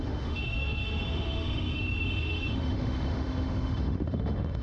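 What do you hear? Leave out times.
KTM Duke 390 single-cylinder motorcycle at speed, around 120 km/h, with steady wind rush on the microphone over the engine.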